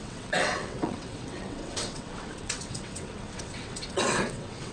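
A person coughing twice, briefly about half a second in and again more strongly just after four seconds, with a few faint clicks in between.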